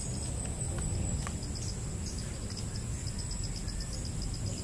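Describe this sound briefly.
Insects trilling steadily.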